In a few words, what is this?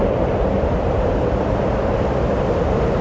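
wind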